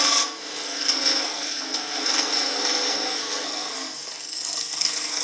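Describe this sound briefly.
Turning tool cutting the inside of a spinning maple crotch bowl on a wood lathe: a steady scraping, shaving noise over the lathe's running hum.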